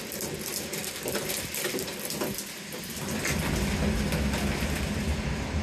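Rain falling steadily, with many drops ticking against the window glass. About halfway through, a low rumble sets in and continues under the rain.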